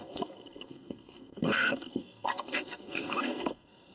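Camcorder handling noise: hands gripping and moving the camera body, with a sharp click just after the start, a short rustling scrape near the middle and more scraping and rubbing in the second half.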